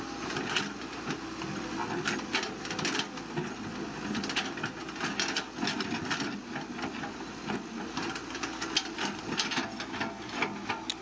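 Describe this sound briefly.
Caterpillar 312BL hydraulic excavator's diesel engine running steadily under load, with frequent sharp cracks, knocks and scrapes as the bucket digs through soil, rock and brush.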